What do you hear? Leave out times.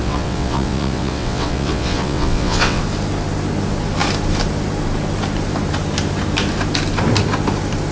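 Light scattered taps and short scrapes of a small flat-blade screwdriver spreading soft flexible glue over a reinforcement strip on the inside of an RC car body, a few sharper clicks among them, over a steady low hum.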